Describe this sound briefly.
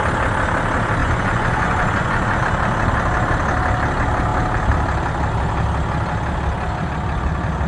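International rescue truck's diesel engine idling with a steady low hum.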